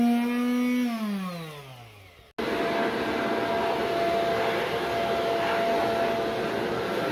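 Electric palm sander running steadily on the engine cover, then switched off about half a second in, its pitch falling as it winds down to a stop. After an abrupt change, a loud, steady machine rushing noise with a faint steady whine takes over and is the loudest sound for the rest of the time.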